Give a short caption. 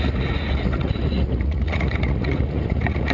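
Riding noise from a camera mounted on a mountain bike chasing another along a dirt forest trail: wind rumbling on the microphone, with the rattle and clatter of the bike over rough ground.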